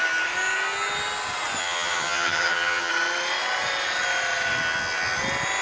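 Small RC model plane's electric motor and propeller buzzing in flight, faint, its pitch drifting slowly up and down as the plane flies about.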